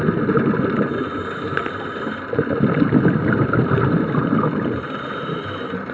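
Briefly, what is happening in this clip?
Muffled underwater sound recorded through a submerged camera.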